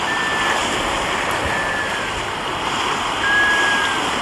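Black scoters calling from a raft on the water: three drawn-out, mellow whistles, the longest near the end, over a steady wash of water and wind.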